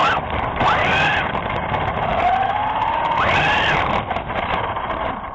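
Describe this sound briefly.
Mad Fighter RC car's small engine, heard from a camera on board, revving up and down as the car drives, with rough rolling noise from the road underneath.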